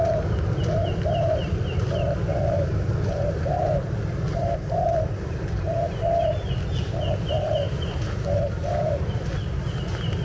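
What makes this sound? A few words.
dove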